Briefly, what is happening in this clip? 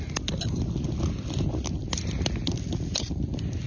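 Wood campfire crackling and popping, with many irregular sharp snaps over the low steady sound of the burning fire.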